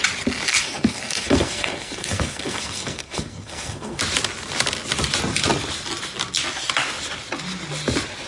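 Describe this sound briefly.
Inflated black latex modelling balloon being pinched and twisted by hand into a spider leg.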